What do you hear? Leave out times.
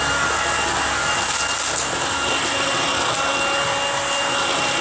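Kaltmann Titanium 40V brushless leaf vacuum running steadily, a high whine over rushing air, as it sucks up dry leaves from the grass.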